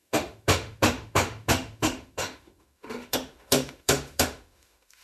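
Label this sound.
hammer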